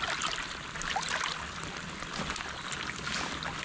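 Small, irregular splashes of hands working an octopus in shallow water as it is gutted and rinsed, over a steady hiss of rain falling on the water's surface.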